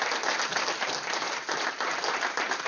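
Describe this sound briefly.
Audience applauding.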